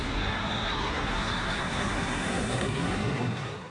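Small aircraft flying low, its engine running steadily, with a faint high whistle falling in pitch partway through.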